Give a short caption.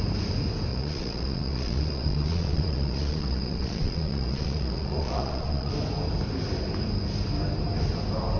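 Background noise of an empty underground metro platform.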